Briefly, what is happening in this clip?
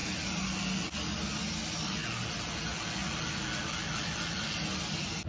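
A few sharp clicks.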